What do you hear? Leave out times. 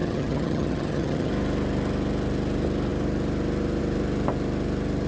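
A small engine running steadily at constant speed, an even hum that neither rises nor falls.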